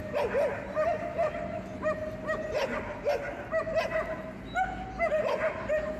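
Dogs barking and yipping over and over, short high yelps coming several times a second.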